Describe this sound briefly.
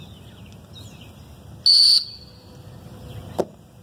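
Dog training whistle: one short, shrill blast, the sit command given as the thrown bumper flies up like a flushing bird.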